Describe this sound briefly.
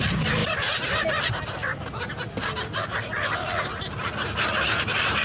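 A flock of gulls calling over one another while their wings flap, over a steady low rumble.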